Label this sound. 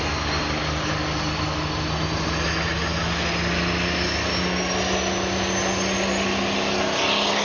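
tractor engine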